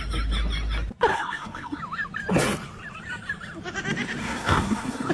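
People laughing in quick, wavering bursts, with one sharp knock about two and a half seconds in.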